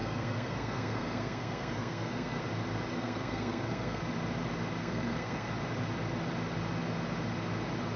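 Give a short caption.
An R68 subway car standing at the platform.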